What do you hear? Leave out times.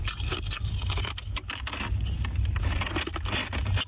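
Crushed ice being chewed close to the microphone: a rapid, continuous run of crisp crunches and crackles, over a steady low rumble.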